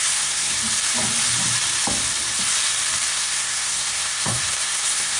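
Chopped onions and green chillies sizzling steadily in hot oil in a non-stick wok, stirred with a wooden spatula that scrapes against the pan now and then. The onions are being softened without browning dark.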